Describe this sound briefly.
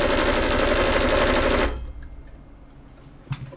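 Gaggia Classic Pro's vibratory water pump buzzing steadily as the freshly rewired machine is first switched on.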